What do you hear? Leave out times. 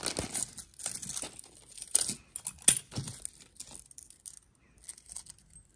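Plastic bag crinkling while small metal earrings jangle as a bagful of jewelry is handled and sorted by hand; irregular rustles, a lull, a sharp click.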